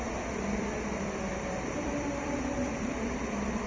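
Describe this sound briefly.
Steady rushing noise of water pouring down the Dubai Mall's multi-storey indoor waterfall.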